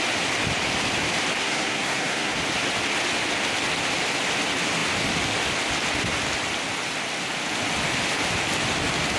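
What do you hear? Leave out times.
Heavy downpour pounding steadily on a paved yard covered in standing water and on the leaves of potted plants: a dense, even hiss of rain.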